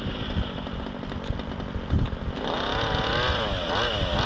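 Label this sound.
RC car engine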